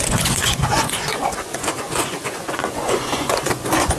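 Close-miked eating: people chewing and smacking food with open mouths, with many small clicks of chopsticks and a spoon against the pot.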